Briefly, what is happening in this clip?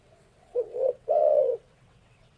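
Spotted dove (tekukur) cooing.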